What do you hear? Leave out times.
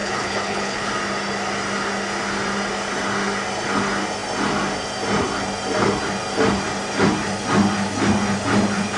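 Whirlpool front-loading washing machine running with a steady hum, on a machine that will not go into spin.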